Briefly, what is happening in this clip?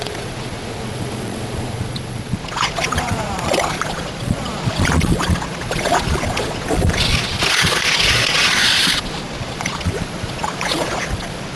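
Water sloshing and splashing around a kayak, with scraping and rustling as the hull moves into brush along the shore.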